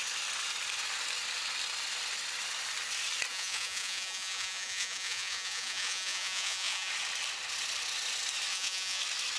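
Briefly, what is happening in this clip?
Small battery-powered toy train engines running, their motors and gears whirring steadily.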